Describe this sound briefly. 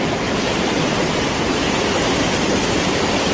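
Steady rush of a small waterfall spilling into a shallow rocky stream.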